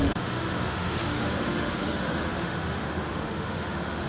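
Steady road traffic noise from car engines and tyres on a city street.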